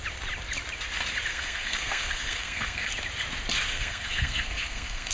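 Hens clucking with many short calls as their wheeled chicken tractor is pulled slowly over gravel, a steady low rumble underneath.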